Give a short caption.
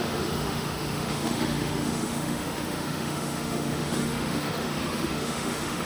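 Norwood HD36 portable band sawmill running under load, its band blade cutting steadily through a log in newly fitted roller blade guides, with no blade lube. The engine hum and sawing noise hold an even level throughout.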